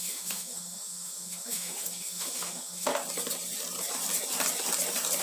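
Wire whisk beating a thin batter in a stainless steel bowl, its wires clicking and scraping against the metal. The whisking gets quicker and louder about two and a half seconds in.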